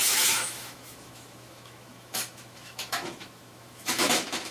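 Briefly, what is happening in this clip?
Handling noise from a steel PC case with a motherboard being seated in it: scattered clicks and light metal knocks.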